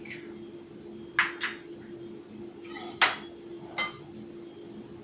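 A utensil clinking against a glass mixing bowl as cookie dough is mixed, about five short, sharp clinks at uneven intervals, the loudest about three seconds in. A faint steady hum runs underneath.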